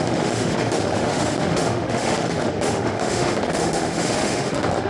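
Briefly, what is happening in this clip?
A dense fireworks display: many firecrackers and crackling shells going off at once in a rapid, unbroken crackle of pops and bangs.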